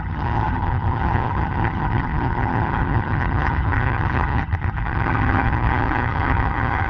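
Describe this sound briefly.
Riding a bicycle through city traffic on wet streets: a steady rush of wind and tyre noise with frequent small knocks and rattles from the bike, and cars alongside.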